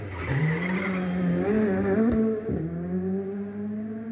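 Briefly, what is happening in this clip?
Rally car engines working through a tight hairpin, the revs rising and falling with throttle lifts and gear changes.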